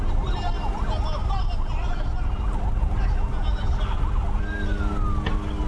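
Emergency vehicle siren yelping rapidly up and down at first, then later one long falling wail, over a steady low rumble and crowd voices. A single sharp crack near the end.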